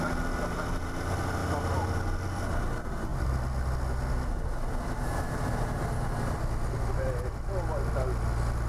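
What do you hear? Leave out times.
Diesel engine of an East Lancs Lolyne double-decker bus, heard from inside the passenger saloon.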